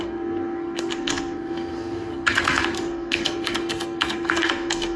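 Keystrokes on the fold-down keyboard of a Dolch PAC 60 486 portable computer, logging in to Minix: a couple of single presses, then quick runs of key clicks from about two and a half seconds in as a password is typed. A steady hum runs underneath.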